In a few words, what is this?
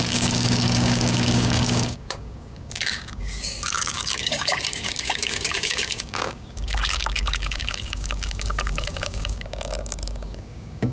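oven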